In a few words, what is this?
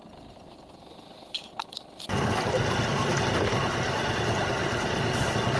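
boat engine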